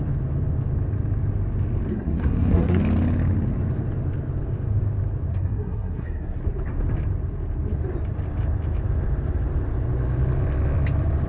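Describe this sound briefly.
Western Star truck's Detroit diesel engine running under way, heard from inside the cab, its note shifting up and down several times as the Eaton Fuller 18-speed Road Ranger gearbox is worked through the gears.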